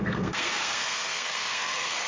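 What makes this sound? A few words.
electric chainsaw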